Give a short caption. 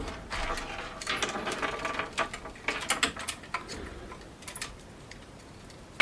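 Small plastic desktop speaker set down on a wooden desk with a low thud.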